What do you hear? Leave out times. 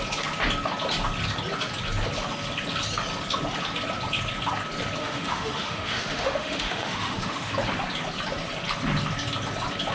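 Small, faint clicks and rattles of lead air-rifle pellets being picked from a metal pellet tin and pushed one by one into a Marauder rotary magazine, over a steady hiss with a faint high hum.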